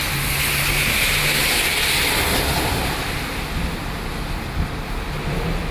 Fugang, Taoyuan County - Intersection
Intersection, traffic noise, Thunder, Train traveling through, Sony PCM D50+ Soundman OKM II
Yangmei City, Taoyuan County, Taiwan